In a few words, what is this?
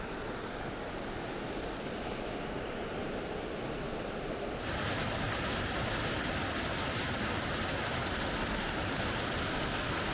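waterfall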